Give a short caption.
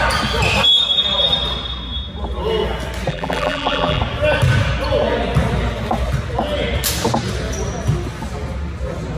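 Basketball bouncing on an indoor gym floor during play, with the echo of a large hall, and voices calling out over it.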